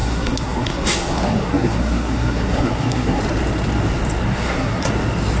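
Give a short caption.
Running noise of a JR West 221 series electric train heard from inside, just behind the cab: a steady rumble of wheels on rails over a low motor hum. Scattered sharp clicks and knocks.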